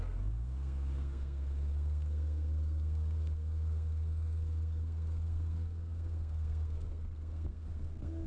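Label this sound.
car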